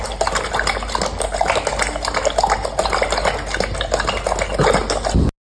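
Liquid dripping and splashing in quick, irregular small drops, cutting off suddenly near the end.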